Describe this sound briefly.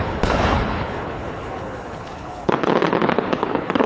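12-inch fireworks shells bursting overhead.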